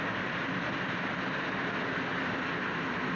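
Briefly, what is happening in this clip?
Freight train of open-top wagons rolling past close by: a loud, steady noise of steel wheels running on the rails.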